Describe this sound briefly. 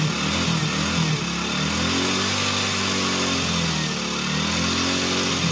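Hero Splendor Plus BS6 motorcycle's single-cylinder engine running and revved, its pitch rising and falling a few times as the throttle is opened and closed to heat up the exhaust and catalytic converter.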